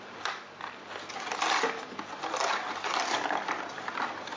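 Scissors cutting through a cardboard toy-box insert: a couple of sharp snips, then a long stretch of crackling and rustling as the cardboard and plastic packaging is cut and pulled apart.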